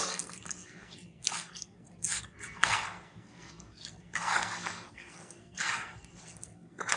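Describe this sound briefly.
Wet sand-cement chunks crumbling in the hands and dropping into a basin of water: a run of irregular crunches, splashes and drips. A steady low hum runs underneath.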